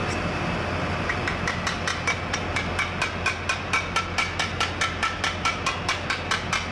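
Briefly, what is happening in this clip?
Metal scraper blade rapping against the steel cylinder of a silver electrolytic recovery machine to knock off the recovered silver deposit.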